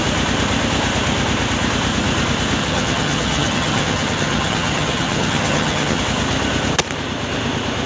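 Mobile rice mill running steadily: its engine and hulling machinery make a continuous mechanical drone with an even low pulsing. About six and a half seconds in there is a single sharp click, after which it is slightly quieter.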